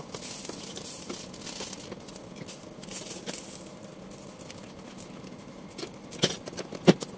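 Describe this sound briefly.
Eggplants charring directly over gas burner flames, their skins crackling and sizzling against a low flame hiss, with scattered sharp clicks of metal tongs on the stove grate. The sound is broken by several short, sudden silences.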